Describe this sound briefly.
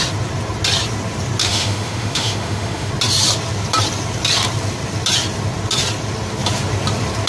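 A ladle scraping and knocking against a wok as minced pork and diced bean curd in sauce are stirred.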